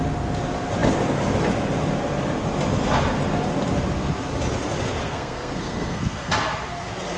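Steady, rumbling background noise of a busy race-car pit garage, with a few sharp knocks about one, three and six and a half seconds in, as mechanics work on the car.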